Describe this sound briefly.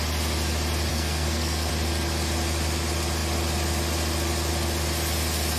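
Large band sawmill running steadily as it slices a trembesi (rain tree) log into a slab: a loud, even machine drone with a low hum and a high whine.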